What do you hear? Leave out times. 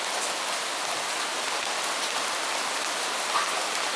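Light rain falling: a steady hiss with scattered sharp taps of single drops.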